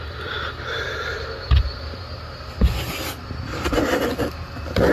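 Scratching and rustling on cardboard and towelling, with three sharp knocks about one, two and a half, and four and a half seconds in: a kitten moving about in a cardboard box.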